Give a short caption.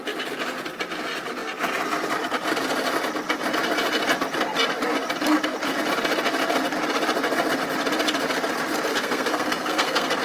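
3D printer running a print: its stepper motors whine in a cluster of tones that keep changing pitch as the print head moves back and forth over the layer.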